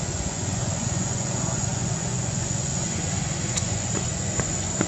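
Steady outdoor background: a low rumble with a thin, steady high-pitched whine over it, and a few faint clicks in the last second and a half.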